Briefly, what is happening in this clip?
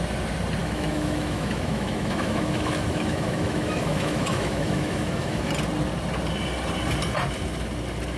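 Mini excavator's diesel engine running steadily as it digs and loads earth, with a whine that comes and goes as the arm works. A few sharp knocks stand out.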